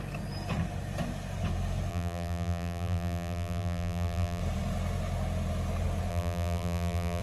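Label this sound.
diesel engine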